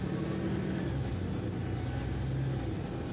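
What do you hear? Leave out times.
Mercedes-Benz O530 Citaro city bus idling at a standstill: its diesel engine runs steadily, with small shifts in pitch.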